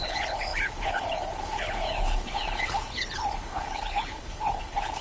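Wild savanna ambience: many birds chirping and calling with short rising and falling notes, over a lower pulsing animal call repeated about twice a second.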